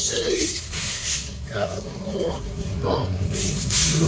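Indistinct talking from a few people, heard as short, separate phrases, over a steady low hum.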